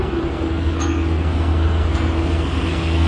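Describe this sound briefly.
Steady low drone of a docked cargo ship's machinery.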